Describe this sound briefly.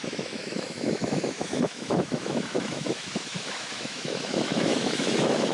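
Skis scraping and chattering over packed snow, with wind buffeting the microphone while skiing downhill.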